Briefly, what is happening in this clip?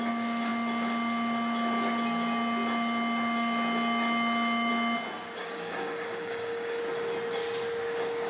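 An ambient drone of steady held tones.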